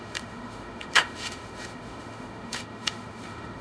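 A deck of tarot cards being shuffled by hand: a string of soft, irregular card snaps, with one louder snap a little over a second in.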